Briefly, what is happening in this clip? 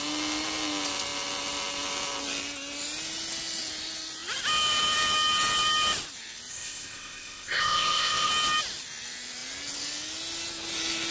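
Stihl HS 46 two-stroke petrol hedge trimmer idling.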